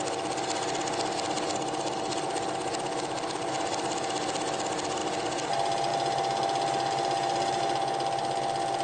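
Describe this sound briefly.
Cine film projector running, a steady mechanical whirr with a constant hum.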